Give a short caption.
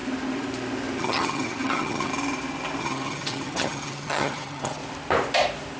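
Long steel pry bars knocking and clanking against a Husqvarna 394XP chainsaw crankcase as the case halves are levered apart: a handful of sharp metal knocks.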